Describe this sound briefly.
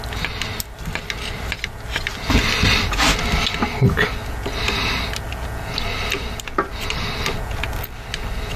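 Scattered small metallic clicks and clinks of a soldering iron and screwdriver against an amplifier's circuit board and metal chassis while parts are desoldered.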